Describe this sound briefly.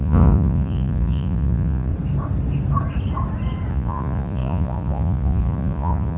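Dusk ambience of crickets and other insects keeping up a steady, high-pitched drone, with scattered short bird chirps.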